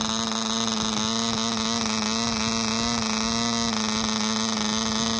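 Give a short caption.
VA reproduction Kalper Mk. II 0.32 cc piston-port model diesel engine running steadily with a high, even note while driving a 6x3 propeller.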